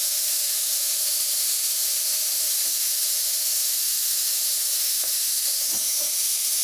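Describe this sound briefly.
Steady hiss with a faint steady hum in a tyre shop, and a few light knocks of tools as a truck tyre is worked by hand on its steel rim.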